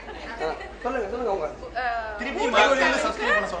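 Several people talking over one another in a large room, with laughter-like chatter and no other distinct sound.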